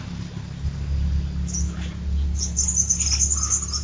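High-pitched, rapid twittering chirps from a small animal, in a short spell about halfway through and a longer one near the end, over a low steady hum.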